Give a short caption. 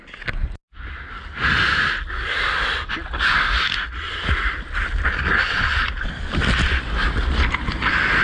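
Surf whitewater rushing and splashing around a whitewater kayak.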